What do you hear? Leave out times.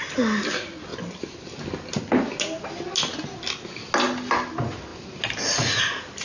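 Close-miked eating of sauced chicken wings: chewing, lip smacks and sharp wet mouth clicks come irregularly throughout. A few brief voiced murmurs are mixed in.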